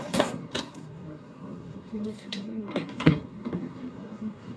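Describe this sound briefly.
Kitchen utensils and dishes clattering as a counter is cleared.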